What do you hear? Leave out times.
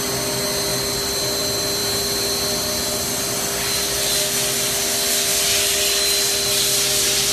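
A 2006 Milltronics RH-20 CNC vertical machining center running a program.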